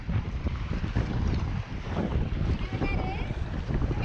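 Wind buffeting the microphone in an irregular low rumble, with surf washing in the background.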